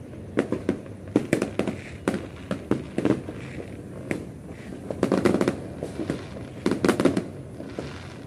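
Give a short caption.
Many fireworks and firecrackers going off in rapid, irregular bangs.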